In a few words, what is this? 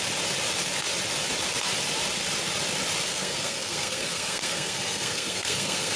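firework fountain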